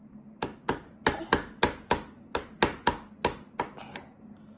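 A toddler's metal spoon knocking against the inside of a mug of soup as he stirs and scoops. About a dozen sharp taps come at roughly three a second and stop about four seconds in.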